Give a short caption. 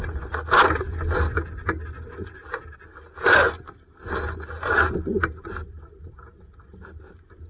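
Laser sailing dinghy knocking and scraping.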